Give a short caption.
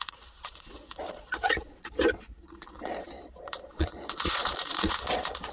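Copper motor-winding wire melting down in a glowing crucible inside a small metal-melting furnace: several stretches of crackling, hissing noise with scattered clicks and scrapes of metal, and short quiet gaps between.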